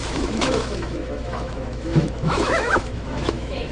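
A DoorDash red insulated delivery bag being zipped shut over a bagged food order, with rasping runs of the zipper about half a second in and again near the three-second mark.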